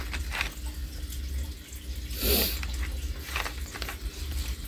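Close-up mouth sounds of a man sipping and swallowing a drink: small wet clicks, with one louder slurp about halfway through.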